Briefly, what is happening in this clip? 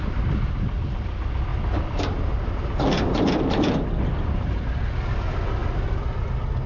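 Tractor engine running steadily as the machine drives.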